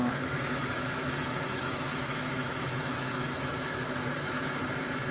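Handheld butane canister gas torch burning with a steady hiss while brazing copper refrigeration tubing.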